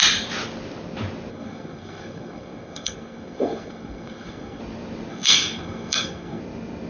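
Sunglasses being handled: a few sharp plastic clicks of the frame and hinges against faint room tone. The loudest clicks come about a quarter second in and about five and a half seconds in, with a smaller click just after six seconds.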